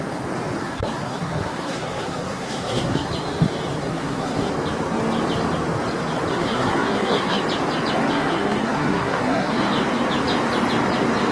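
Outdoor ambience: a small bird chirping in quick runs of short high notes, over a steady background hiss.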